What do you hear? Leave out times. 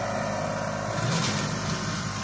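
Compact tractor engine running steadily while it pulls a rotary brush-hog cutter through tall weeds.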